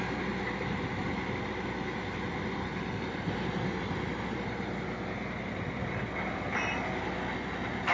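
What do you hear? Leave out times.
Truck-mounted borewell drilling rig running steadily as it drills, its engine and compressor making a constant dense drone with a steady high whine.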